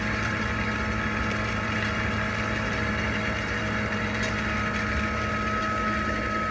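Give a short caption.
Gemmy Tornado Globe's small motor running steadily, driving the whirling bats inside the globe: a constant hum.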